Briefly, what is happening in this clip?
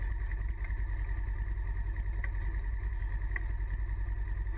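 Side-by-side UTV's engine idling steadily while parked, heard from on board the vehicle.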